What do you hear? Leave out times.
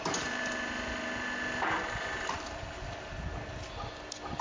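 Polyethylene pipe butt fusion welding machine running with a steady hum.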